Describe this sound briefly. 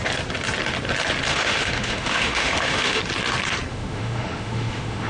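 Clear plastic bag crinkling as it is handled.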